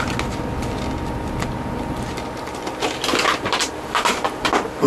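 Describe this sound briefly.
Plastic disc cases clicking and knocking as they are handled.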